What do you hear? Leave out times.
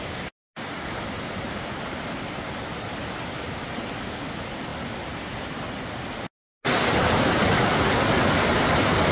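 Mountain stream rushing over rocks and boulders, a steady noise of close white water.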